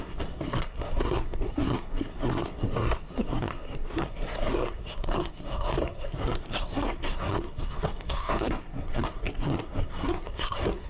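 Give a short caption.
Crushed ice being bitten and chewed, a dense run of loud crackling crunches that keeps going throughout, picked up close by a clip-on microphone at the eater's neck.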